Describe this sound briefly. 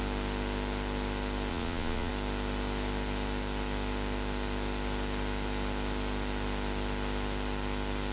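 Steady electrical hum of several fixed tones over an even hiss, with no speech coming through: noise of the recording chain.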